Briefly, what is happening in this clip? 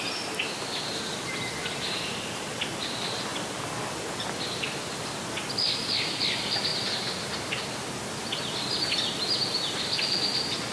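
Several wild birds calling: many short high chirps and trills.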